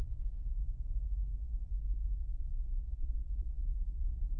Kaunas, Lithuania, abandoned autodrom
Abandoned autodrom. This was very popular in soviet times: you could drive small electrical cars on a special place. For the recording I placed magnetic geophone on some kind of metallic mesh that at the roof. The purpose of the mesh was to give electrical phase to the small cars.
Kauno apskritis, Lietuva, 19 August 2021